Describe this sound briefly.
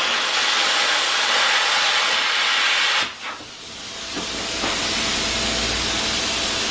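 Plasma cutter cutting a hole in the steel frame.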